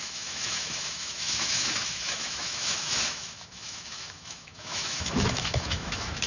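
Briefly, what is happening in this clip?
Soft rustling and light pattering of pet paws on cardboard flooring.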